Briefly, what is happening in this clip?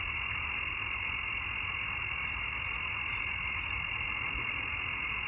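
Steady night chorus of crickets and other insects: a faint, unbroken high-pitched drone at several pitches at once, holding even throughout.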